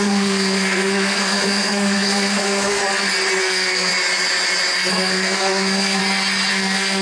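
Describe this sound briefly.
Electric random orbital sander running steadily while sanding back a painted bus roof: a constant motor hum with the rasp of the abrasive pad on the paint. The pitch sags slightly a couple of times.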